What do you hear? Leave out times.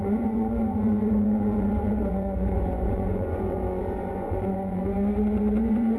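Touring car engine heard from inside the race car's cockpit at racing speed, its note climbing and falling with throttle and gear changes.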